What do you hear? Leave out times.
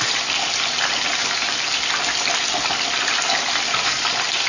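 A whole tilapia deep-frying in a pan of hot oil: the oil sizzles steadily with a dense crackle of small pops.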